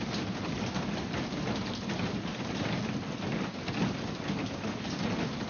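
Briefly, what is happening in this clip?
Steady rain falling on a corrugated tin roof, a dense, even patter.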